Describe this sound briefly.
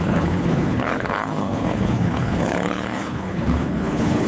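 Steady engine noise of a road procession passing below, mostly a long line of motorcycles riding by together.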